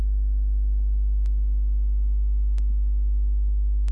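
Steady low electrical hum with a few steady overtones above it, broken by four soft clicks about one and a half seconds apart.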